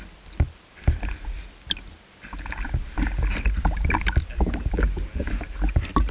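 Water sloshing and bubbling around a submerged camera as a dog plunges its muzzle into the water, with irregular knocks and bumps as it nudges the camera. It is quieter about two seconds in, then busier and louder.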